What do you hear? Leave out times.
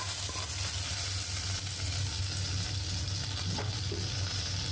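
Steady sizzling hiss of a hot coconut-oil tempering of mustard seeds, dried red chillies and curry leaves being stirred into sambar.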